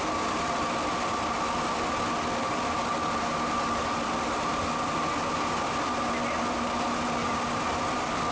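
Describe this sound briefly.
Metro train running, heard from inside the passenger car: a steady loud rush of running noise with a motor whine. The whine holds its pitch.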